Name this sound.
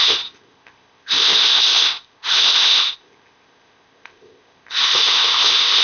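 robot car motor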